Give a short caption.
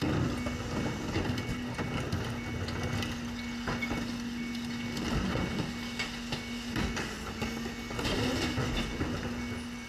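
Rear-loader garbage truck running at idle with a steady hum while plastic wheeled trash carts are tipped into its rear hopper, knocking and banging against the hopper edge.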